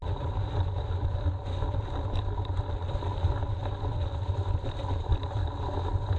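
Silence for just over half a second, then a steady loud rumble of wind buffeting an action camera's microphone on a mountain bike's handlebars, with tyre and frame noise from riding over rough, frozen grass.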